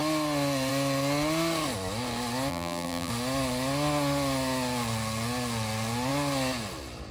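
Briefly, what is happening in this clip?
Chainsaw cutting pecan wood, its engine speed rising and falling as the chain bites into the cut.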